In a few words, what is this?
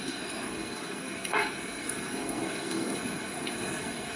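utensil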